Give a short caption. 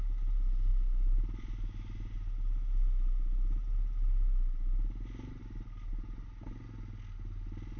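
Motorcycle engine running while riding through slow traffic.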